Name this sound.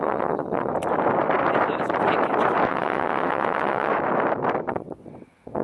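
wind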